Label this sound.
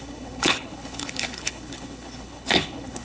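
slime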